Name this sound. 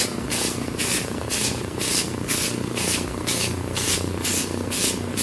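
spray paint can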